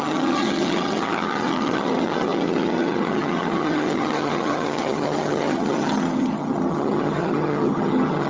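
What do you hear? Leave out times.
Stadium Super Truck race engines at full throttle, passing and accelerating through a corner, their pitch rising and falling continuously.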